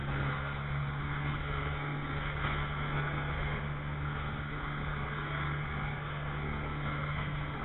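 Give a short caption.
A motorboat under way: its engine drones steadily at a constant pitch under a steady rush of wind and water.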